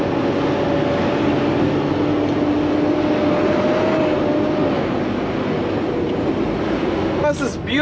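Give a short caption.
Inside a Peterbilt semi-truck's cab while driving.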